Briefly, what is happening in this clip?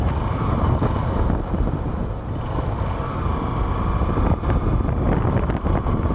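Hero Hunk motorcycle's single-cylinder four-stroke engine running at road speed, under a steady low rumble of wind on the microphone.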